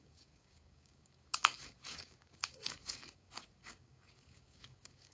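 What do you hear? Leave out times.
Glossy slime being handled: wet, sticky clicks and pops as it is pressed and stretched by hand.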